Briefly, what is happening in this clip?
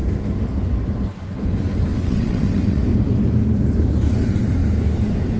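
BNSF diesel freight train passing close by: locomotive engines running and wheels rumbling on the rails.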